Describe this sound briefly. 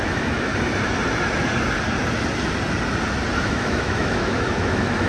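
Freight train of container and swap-body wagons passing through the station: a steady, loud rumble and clatter of the wagons on the rails.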